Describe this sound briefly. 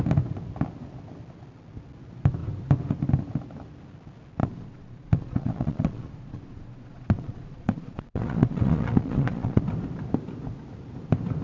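Aerial firework shells bursting at a distance.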